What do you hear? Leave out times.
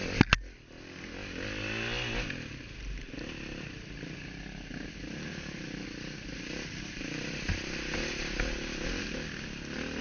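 KTM dirt bike engine running under the rider, revving up and down as it works over a muddy, rocky trail.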